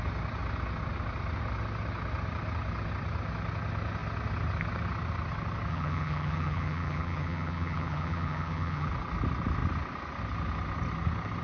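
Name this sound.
truck engine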